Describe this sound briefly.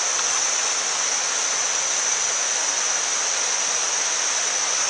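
Oil sizzling on a flat stone heated over a wood fire: a steady hiss, with a steady high-pitched whine above it.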